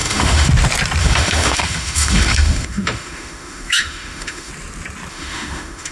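Hand crank of a camping trailer being worked by hand, giving irregular clicking and knocking for about three seconds. Then it goes quieter, with one sharp click about three and a half seconds in.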